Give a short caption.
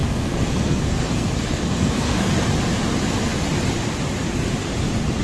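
Heavy surf breaking and washing over a rocky shore, a continuous rush of foaming water.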